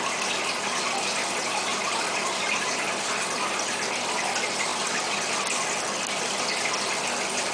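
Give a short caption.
Steady bubbling and splashing of water churned at the surface of a 125-gallon aquarium, with small droplet ticks scattered through it.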